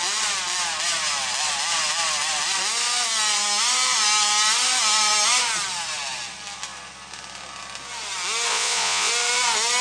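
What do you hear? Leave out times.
Two-stroke chainsaw at full throttle cutting through a squared timber, its pitch repeatedly sagging and climbing as the chain bites and frees.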